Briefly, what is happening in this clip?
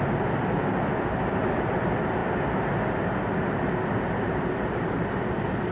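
Hokkaido Shinkansen Hayabusa train running at speed, heard from inside the passenger car.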